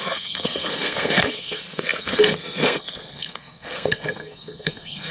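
Rustling of a bag as a stainless-steel billycan is worked out of it, followed by a scatter of light knocks and clicks, a few with a brief ring, as the billycan is handled and set down.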